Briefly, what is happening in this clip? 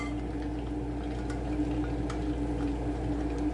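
Breaded chicken pieces deep-frying in a pan of hot oil: a steady bubbling of the oil over a constant low hum, with a few sharp clicks of a metal utensil against the pan as the pieces are turned.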